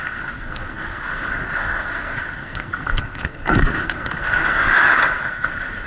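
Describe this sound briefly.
Skis sliding and scraping over chopped-up snow.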